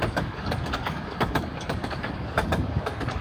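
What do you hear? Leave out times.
Miniature-railway passenger carriages rolling along the track: a steady rumble of wheels on rail with many short, irregular clicks and knocks.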